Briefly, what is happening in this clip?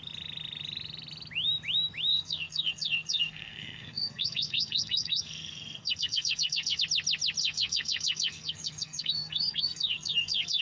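Domestic canary singing.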